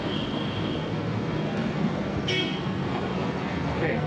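Steady city street traffic noise, with a short vehicle horn toot about two and a half seconds in.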